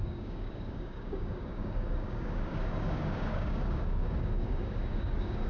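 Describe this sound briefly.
Wind rushing over a bike-mounted action camera's microphone while riding.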